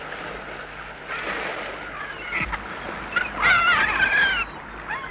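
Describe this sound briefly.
Gulls calling: harsh, repeated cries in two bouts.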